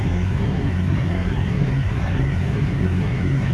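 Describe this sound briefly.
Steady low drone of a Class 166 diesel multiple unit's underfloor diesel engines and running gear, heard from on board the moving train. It holds an even level throughout.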